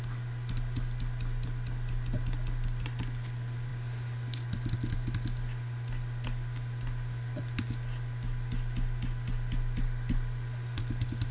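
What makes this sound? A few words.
computer clicks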